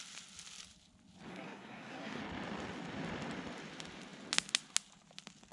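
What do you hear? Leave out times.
Long, steady blowing into a smouldering dry-grass tinder bundle, the breath rushing through the grass to build the ember into flame, after a short breath and pause.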